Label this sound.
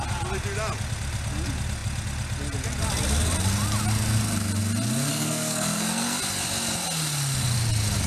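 car engine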